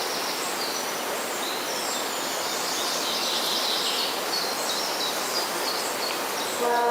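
Small birds chirping and singing over a steady outdoor hiss. Near the end a train horn starts, a loud chord of several steady tones, from the M 131.1 'Hurvínek' railbus departing.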